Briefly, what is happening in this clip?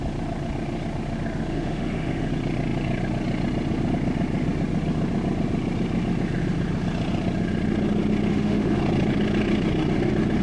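Diesel-hauled train's engine and wheels rumbling, growing steadily louder as it draws closer.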